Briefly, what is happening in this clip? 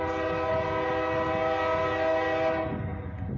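Freight locomotive's air horn sounding two long blasts of a grade-crossing signal.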